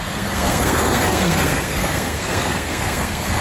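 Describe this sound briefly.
Great Western Railway Hitachi Intercity Express Train running through the platform at speed without stopping.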